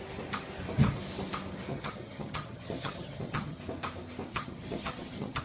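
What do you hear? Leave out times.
Robotic milking machine at work while its arm attaches the teat cups.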